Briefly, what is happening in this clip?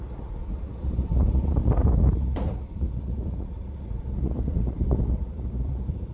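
Arriva Trains Wales diesel multiple unit idling at the platform with a steady hum.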